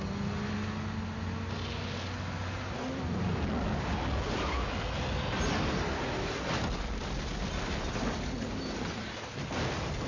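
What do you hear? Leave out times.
Film sound mix of car engines running hard at high speed, revs rising and falling, over heavy road and wind noise, with scattered sharp knocks.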